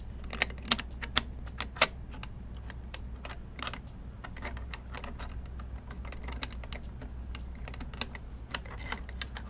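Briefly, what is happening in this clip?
Small steel parts of a .22 LR conversion kit clicking and scraping in an AKM's stamped receiver as the recoil spring assembly is worked into place.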